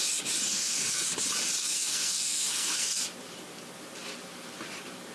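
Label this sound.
paper towel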